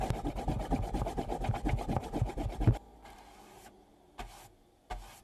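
A handheld eraser scrubbing fast back and forth over paper on a clipboard, rough and scratchy, stopping abruptly about two and a half seconds in. A few soft, separate sounds follow.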